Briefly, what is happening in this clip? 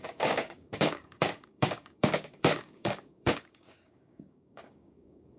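Sharp plastic cracks and snaps of a computer keyboard being broken apart by hand.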